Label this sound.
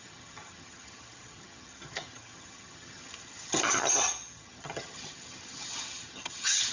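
air tool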